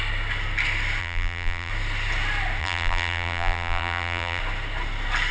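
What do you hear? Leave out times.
Ice hockey skates scraping and carving on the ice during a scramble in front of the net, with sharp stick and puck knocks.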